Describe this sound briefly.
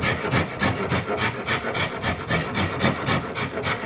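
Surform plane rasping wood off the back of a guitar neck in quick, even, repeated strokes, roughing in the neck contour.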